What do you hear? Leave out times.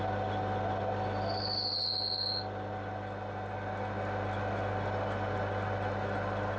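Metal lathe running steadily while a boring tool cuts a recess inside a spinning brass pump body, with a steady motor hum and bursts of high cutting hiss.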